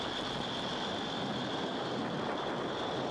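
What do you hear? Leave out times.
A boat's engine running steadily in rough seas: a low hum and a high steady whine under the rush of wind and breaking waves, with wind buffeting the microphone.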